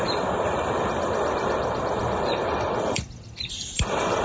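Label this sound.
torch lighter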